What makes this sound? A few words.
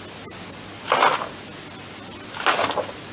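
paper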